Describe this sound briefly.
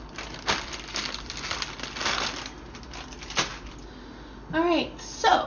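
Dry shredded cabbage coleslaw mix rustling and crinkling as it is scooped with a measuring cup and tipped into a plastic container.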